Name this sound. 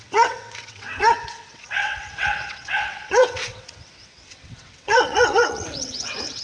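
dog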